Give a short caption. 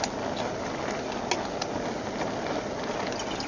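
Chopsticks clinking and scraping against an aluminium military mess tin as ramen noodles are stirred, in many short sharp clicks over a steady hiss.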